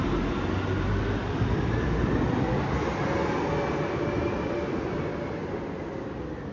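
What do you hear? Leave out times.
Street traffic echoing through a stone passage.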